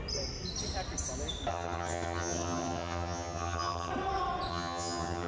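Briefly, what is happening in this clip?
Basketball dribbled on a hardwood gym floor, with the voices of players and spectators echoing in the large gymnasium.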